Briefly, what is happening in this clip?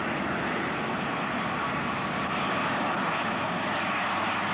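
Boeing 747-400 airliner's jet engines on final approach, a loud steady rush of jet noise as it comes in to land.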